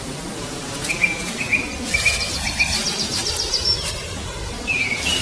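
Birds calling in a quiet forest: a run of short, high chirps about half a second in and another short falling call near the end, over a faint steady hiss of forest ambience.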